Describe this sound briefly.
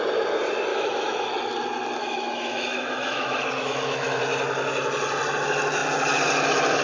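Sound-fitted OO gauge model of a Class 52 Western diesel-hydraulic.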